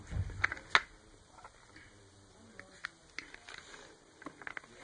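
Plastic DVD cases being handled: a dull handling bump at the start, then two sharp clicks just under a second in and scattered light ticks as the cases knock against each other.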